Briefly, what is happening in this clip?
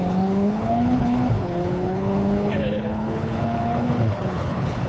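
Big-turbo MK5 Golf GTI's turbocharged four-cylinder accelerating hard, heard inside the cabin.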